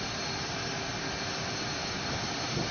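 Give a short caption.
Aircraft carrier flight-deck noise.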